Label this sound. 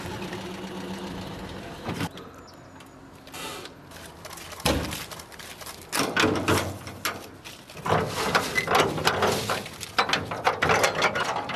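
pickup truck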